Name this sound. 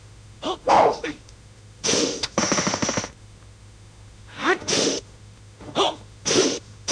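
shout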